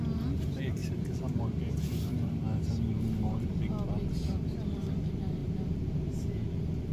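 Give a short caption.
City bus running slowly, heard from inside the cabin: a steady low engine and road rumble, with faint voices in the background.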